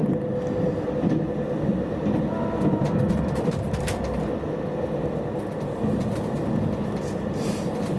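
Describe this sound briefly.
Inside the cabin of a JR Hokkaido 789-series electric express train running at speed: a steady rumble of wheels on rail with a constant hum.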